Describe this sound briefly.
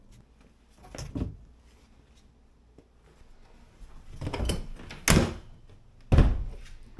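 A string of separate thunks and knocks, with scraping between them, from things being handled and set down in a small room.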